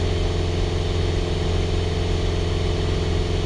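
Lycoming O-320 four-cylinder engine and propeller of a Piper PA-28-161 Warrior running steadily at climb power, heard inside the cockpit as an even drone.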